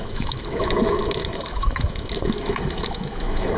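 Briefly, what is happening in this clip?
Muffled underwater water noise picked up by a submerged camera: swirling, gurgling water with many scattered sharp clicks.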